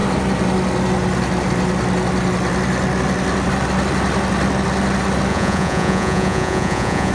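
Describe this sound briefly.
Cat D6 dozer's Caterpillar 3306 six-cylinder diesel engine running steadily.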